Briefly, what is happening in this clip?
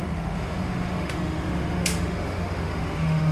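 Road traffic on a city street.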